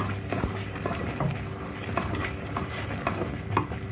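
A spatula stirring thick semolina halwa in a kadai, with irregular soft scrapes and taps against the pan as the thickening mixture is worked so it doesn't stick to the bottom.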